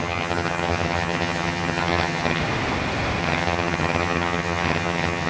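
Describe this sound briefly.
Tokaido Shinkansen high-speed train passing at speed.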